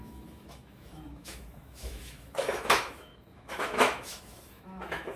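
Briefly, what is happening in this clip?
Plastic baby walker-rocker being rocked on a wooden floor, giving about five plastic knocks and clatters at irregular intervals.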